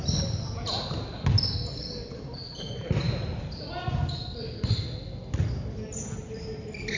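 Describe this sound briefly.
Basketball bouncing on a hardwood gym floor during play, a series of sharp knocks, mixed with players' shouts echoing in a large sports hall.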